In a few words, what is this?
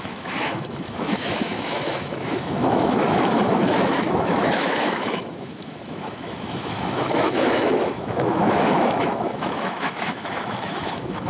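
wind noise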